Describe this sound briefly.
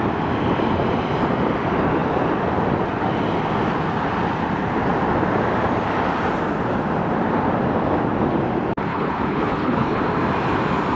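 Steady noise of jet engines at taxi and road traffic at the edge of an airport.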